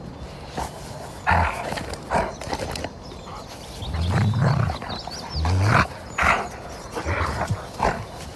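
Two large dogs play-fighting, growling and snarling in short bursts, several times over.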